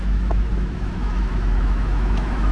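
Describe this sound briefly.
Street ambience with road traffic.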